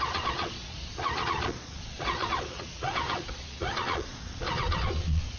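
Airless paint sprayer's pump running while the gun sprays, its strokes coming as short, stuttering squeals about once a second.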